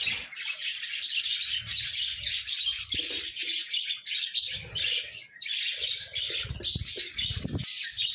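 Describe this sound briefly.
A flock of budgerigars chattering and chirping without a break, with irregular low thumps and flutters from wings underneath.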